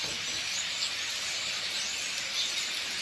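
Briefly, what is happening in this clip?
Steady, faint open-air background noise with a few faint bird chirps.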